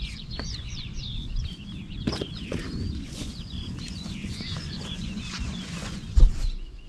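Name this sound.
bird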